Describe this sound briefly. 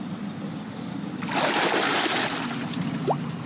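Water lapping quietly around a dog standing in shallow water.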